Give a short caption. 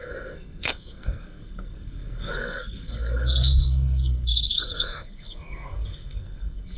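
Small birds chirping and calling in short, scattered phrases.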